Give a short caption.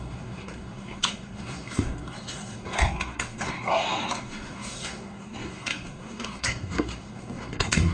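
Metal spoon and chopsticks clinking and scraping against a black soup pot and plates in short, irregular clicks while someone eats soup and pancake, with softer eating noises between.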